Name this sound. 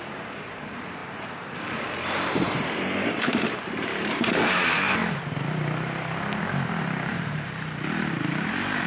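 motorcycle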